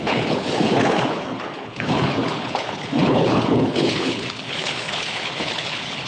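Black plastic packing straps being pulled off a cardboard box and bundled up by hand: a loud, continuous crackling rustle.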